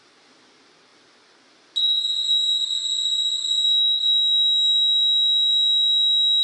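Piezo buzzer on the model bridge's control box sounding one steady high-pitched tone. It starts about two seconds in and holds on while the rotating bridge swings into road position.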